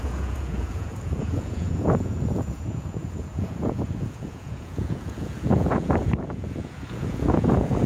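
Wind buffeting a smartphone microphone outdoors: a steady low rumble with a hiss above it, and short irregular bumps and crackles scattered through, clustered about two seconds in and again from about five and a half seconds on.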